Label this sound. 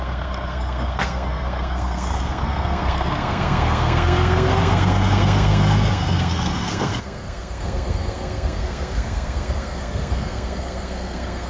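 truck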